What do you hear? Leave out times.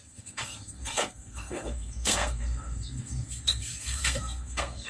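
Clicks, taps and knocks from hands working rubber bands and a homemade slingshot frame.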